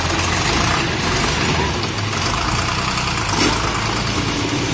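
Deutz-Fahr tractor's diesel engine running steadily under load while towing a stuck SUV out of mud on a rope.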